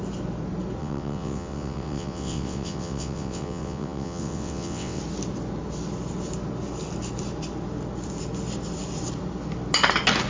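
A wooden dowel rod being worked out of a stiff, baked curl of grosgrain ribbon, a faint scratchy rubbing, then a quick cluster of sharp hard clacks about nine and a half seconds in, the loudest sounds, over a low steady hum.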